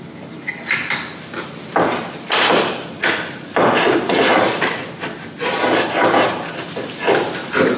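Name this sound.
hand tools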